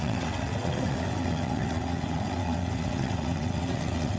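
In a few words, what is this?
combine harvester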